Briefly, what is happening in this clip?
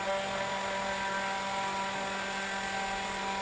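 A 500 W spindle on a DIY CNC router running steadily as its 4 mm single-flute carbide end mill engraves lettering into wood. It makes an even whine of several held tones, and the pitch shifts a little as the cutter moves along the letters.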